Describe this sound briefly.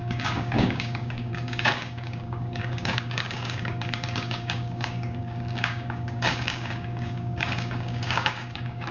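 Kitchen handling noise: irregular knocks, taps and packaging rustles as items and a plastic bag of shredded cheese are handled on the counter.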